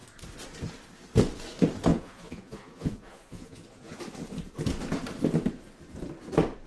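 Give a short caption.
Shrink-wrapped trading-card boxes being handled in their cardboard shipping case, with plastic squeaking and boxes knocking and scraping against one another at irregular moments.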